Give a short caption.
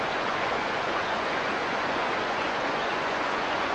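Sierra Nevada mountain creek flowing: a steady, even rush of water with no breaks or changes.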